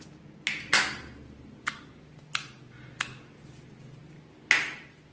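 Hard plastic M&M-shaped slime container clicking and snapping as it is handled and its lid is opened: seven sharp, irregularly spaced clicks, each with a short ring.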